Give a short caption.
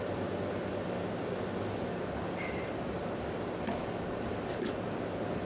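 A plastic potato grow pot being emptied of potting mix onto a plastic tarp by hand.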